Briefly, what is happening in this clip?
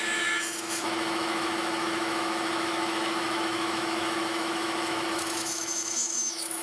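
Bandsaw running with a steady hum, its blade cutting walnut in short relief cuts.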